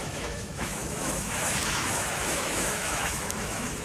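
Garden hose spray nozzle spraying water, a steady hiss that starts about a second in, over a low rumble of wind on the microphone.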